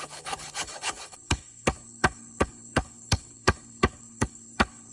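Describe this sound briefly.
A folding hand saw cutting through a green wooden pole in quick, rasping strokes.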